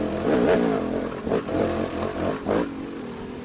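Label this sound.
engine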